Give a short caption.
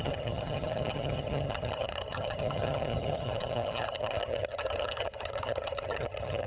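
Mountain bike rolling fast down a dirt trail, picked up by a camera mounted on the seatpost: a steady rumble and rattle of the tyres and frame over the ground, with many small knocks.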